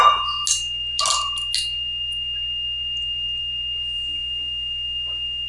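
Two sharp computer mouse clicks about a second apart, each just after a softer short rustle, as playback is started; then only a steady faint high whine and low hum.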